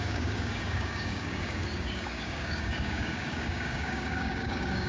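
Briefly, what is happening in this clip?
A Hero scooter's small engine running as it is ridden around a course, its pitch rising and falling with the throttle.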